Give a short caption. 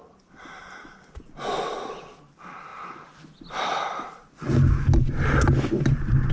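Short, irregular puffs of heavy breathing.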